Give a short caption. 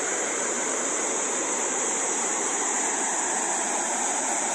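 Steady rush of a waterfall's falling water.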